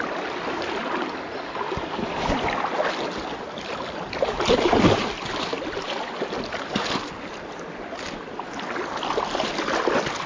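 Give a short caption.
Fast, turbulent river rushing steadily, swelling louder and softer.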